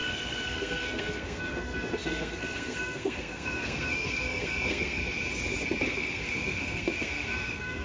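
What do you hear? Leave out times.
Long Island Rail Road electric multiple-unit train crossing a grade crossing. Its wheels rumble and clack over the rails while the motors give a whine that rises in pitch as it gathers speed.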